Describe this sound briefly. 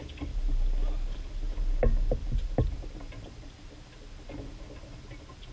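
Tennis rally on a hard court: sharp pops of racket strings hitting the ball.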